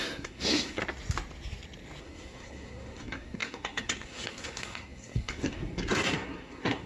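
Paper warning tag rustling and crinkling as a gloved hand handles it and pulls it off a compressor's electrical box, with scattered light clicks and taps.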